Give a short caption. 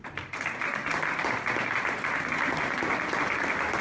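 Audience applauding.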